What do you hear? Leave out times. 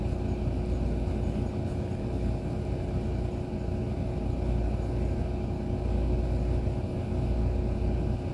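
Steady low background hum with a faint constant tone, unchanging throughout, with no handling or tool sounds.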